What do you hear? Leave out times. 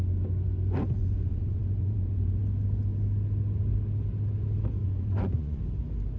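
A car driving, with a steady low rumble from the engine and road. The engine note rises a few times as the car accelerates.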